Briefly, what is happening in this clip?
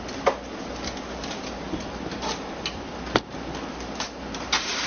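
Kitchen handling noises as a foil-lined baking sheet is carried to the oven and the oven door is opened.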